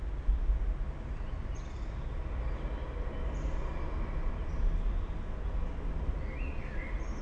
resonances and traffic sounds below Pont Bleue
(Olympus LS5, PrimoEM172)